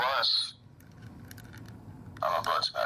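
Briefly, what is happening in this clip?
Dexter talking keychain playing recorded voice lines through its tiny speaker.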